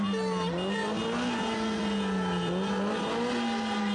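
Several horns blaring together in a continuous din, the lowest one wavering slowly up and down in pitch, with others overlapping at higher pitches.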